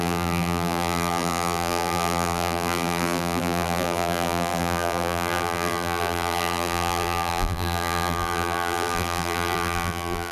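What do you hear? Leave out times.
Container train hauled by a Class 66 diesel locomotive passing at speed.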